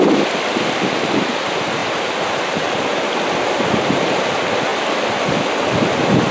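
Mountain creek rushing over rocks, a steady hiss of flowing water, with wind buffeting the microphone in uneven gusts, the strongest just at the start.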